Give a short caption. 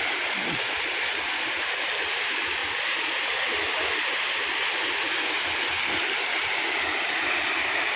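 Steady rush of water flowing along a village stream channel that is running high after heavy rain.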